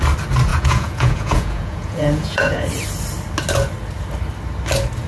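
A spoon knocking and scraping against a clay pot while mixing cooked rice in it: a quick run of about five clicks in the first second and a half, then a few more spaced out.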